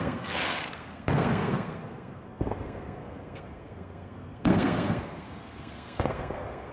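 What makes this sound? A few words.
fireworks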